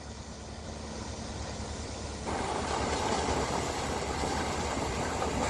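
An engine running hard and steadily, growing louder over the first couple of seconds and stepping up again about two and a half seconds in.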